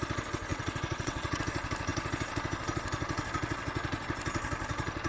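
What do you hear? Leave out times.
Trail Master MB200 mini bike's 196cc single-cylinder four-stroke engine idling steadily, an even, rapid putter of exhaust pulses.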